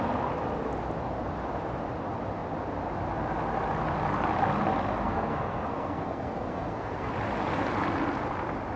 berlin: friedelstraße - the city, the country & me: night traffic
cyclists, passers by, taxis
the city, the country & me: october 27, 2012